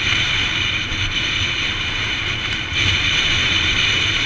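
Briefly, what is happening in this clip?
Wind rushing over a handlebar-mounted camera and a mountain bike's tyres rolling on wet tarmac during a fast downhill descent, a steady rush with low road rumble.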